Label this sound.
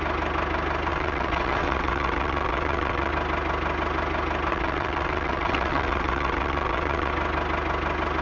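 diesel engine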